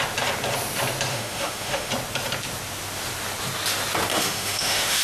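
Light metallic clicks and ticks of a tool and parts being handled on a unit-injector clamping device while the injector's spring and element are taken out, with a few sharper metal clinks in the last second or so.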